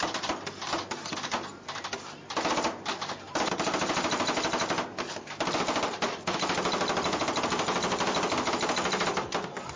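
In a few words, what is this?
spatulas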